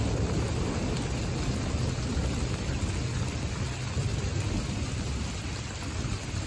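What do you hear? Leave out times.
Steady rain falling on leaves and a garden bed.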